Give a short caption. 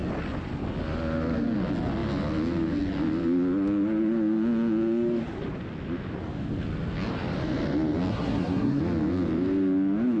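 A KTM 250 SX-F motocross bike's single-cylinder four-stroke engine heard from on board, revving hard and shifting, its pitch climbing and falling again and again as the rider accelerates and backs off.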